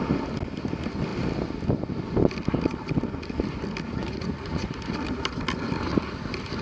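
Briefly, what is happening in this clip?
Dog sled running over a packed snow trail: a steady scraping from the runners on snow, with many small knocks and rattles from the sled, and wind on the microphone.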